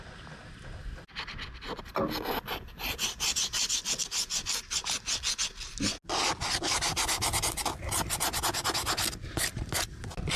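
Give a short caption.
Fast, repeated scraping strokes on a hard surface, in runs broken by short pauses.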